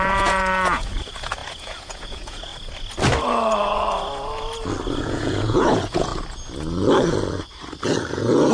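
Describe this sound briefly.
A string of animal calls.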